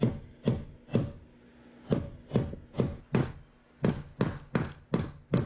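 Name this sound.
tapping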